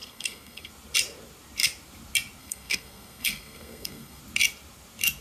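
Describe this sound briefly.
Irregular small clicks and taps from fingers handling a 1:64 scale diecast metal Mini Cooper model.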